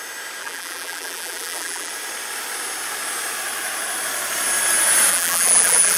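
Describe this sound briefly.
Radio-controlled scale Lama model helicopter in flight, its motor and rotor giving a steady high whine. The sound fades as it moves off.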